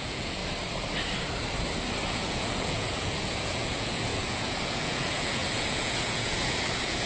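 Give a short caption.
Rushing floodwater of a mountain stream swollen by a cloudburst.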